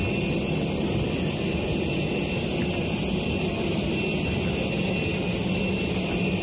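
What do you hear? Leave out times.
Jet airliner noise: a steady loud rumble with high, even whining tones.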